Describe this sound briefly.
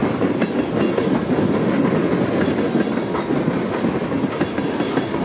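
Freight train cars (covered hoppers, tank cars and boxcars) rolling past, a steady noise of steel wheels on rail flecked with many small clicks.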